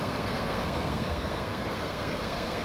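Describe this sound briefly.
Small sea waves breaking and washing over rocks along the shore: a steady rush of surf that swells and eases slowly.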